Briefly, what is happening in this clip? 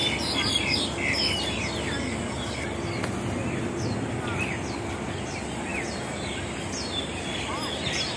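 Small birds chirping in quick, short, falling calls, coming in bunches, over a steady background hiss.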